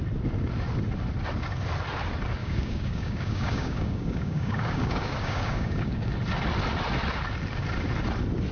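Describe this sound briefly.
Wind rushing over a GoPro Hero 8 camera's microphone during a fast ski run, a steady heavy rumble.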